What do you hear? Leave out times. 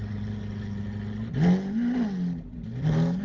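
Lamborghini Aventador SVJ's naturally aspirated V12 with an aftermarket Ryft exhaust, idling and revved again and again in short throttle blips. There are a dozen or so revs, each rising and falling quickly back to idle, loud throughout.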